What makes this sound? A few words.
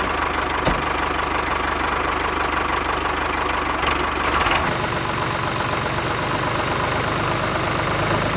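rooster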